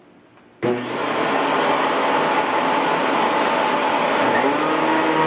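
Kenmore Progressive canister vacuum cleaner with a Panasonic blower motor and a powered nozzle switched on about half a second in. It comes up to speed within about a second and then runs steadily and loudly.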